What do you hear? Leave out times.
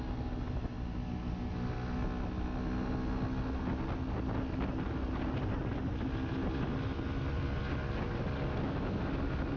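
Motorcycle engine running at a steady cruise, its note holding nearly constant, under heavy wind noise on the microphone.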